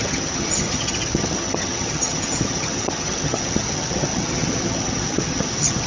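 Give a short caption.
Steady high-pitched insect chorus.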